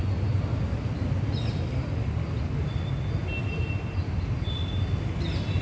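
Steady low outdoor background rumble, with a few short, high, thin bird chirps scattered through it.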